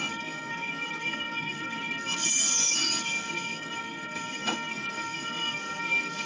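NSW TrainLink V-set double-deck electric intercity train pulling away, with a steady whine of several high tones over a low rumble. A loud high squeal falls in pitch about two and a half seconds in.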